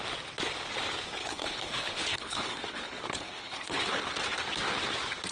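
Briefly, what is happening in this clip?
Leafy branches and large leaves rustling and snapping as they are pulled and gathered by hand: scattered sharp cracks.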